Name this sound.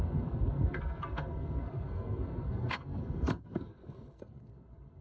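road traffic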